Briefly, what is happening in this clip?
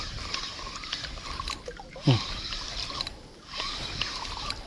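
Spinning reel being cranked to retrieve line with a small hooked grouper on, over water lapping against the boat.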